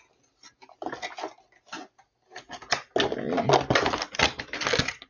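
Rustling and clattering of a boxed HO scale model passenger car and its packaging being handled: scattered clicks, then a louder dense stretch of rustling and knocks near the end.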